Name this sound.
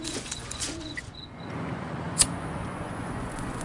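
lighter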